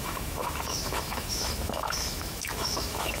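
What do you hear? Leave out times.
Close-miked mouth sounds of a person chewing a bite of a çiğ köfte wrap: many small wet clicks and smacks at an uneven pace, quiet.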